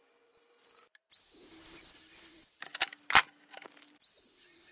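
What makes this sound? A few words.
power saw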